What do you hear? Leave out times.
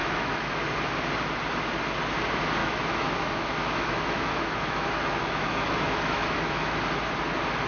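Fire apparatus diesel engines running hard to drive the pumps, a loud, steady rumble under the hiss of water from hose streams.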